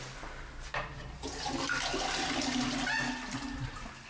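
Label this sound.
toilet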